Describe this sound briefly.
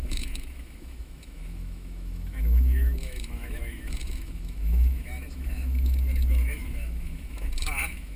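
Mercedes-Benz G320 crawling over rocks off-road: a low engine rumble that swells and eases with the throttle.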